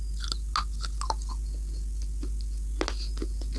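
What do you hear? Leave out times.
Close-miked eating of hard, brittle pieces: sharp separate crunches and bites with chewing between them.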